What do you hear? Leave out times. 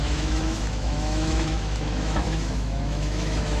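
Mini excavator's diesel engine and hydraulic pump working under load.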